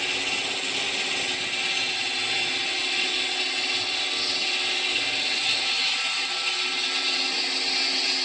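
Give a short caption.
Thin stone veneer saw running, its large circular blade cutting a stone block fed on a conveyor belt.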